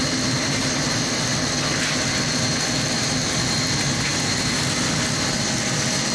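Small drone's motors and propellers humming steadily, with a faint, steady high whine above the hum.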